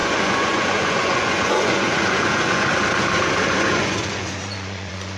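A motor-driven machine running with a steady whine over a loud rushing noise. About four seconds in it winds down, leaving a low steady hum.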